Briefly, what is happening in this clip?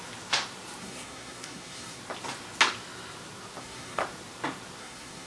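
Light, irregular clicks and taps from hand-soldering a small circuit board held in a helping-hands clamp.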